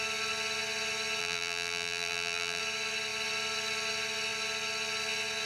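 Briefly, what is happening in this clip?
Tormach PCNC 1100 CNC mill facing an aluminium plate under flood coolant.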